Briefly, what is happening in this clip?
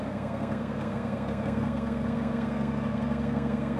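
John Deere 350 crawler dozer's engine idling steadily.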